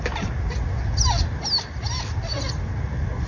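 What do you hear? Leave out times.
An American bully puppy whimpering in short, thin, high-pitched cries.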